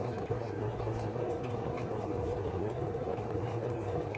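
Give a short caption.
Plantain slices frying in shallow oil in a pan: a steady sizzle with scattered small pops and crackles.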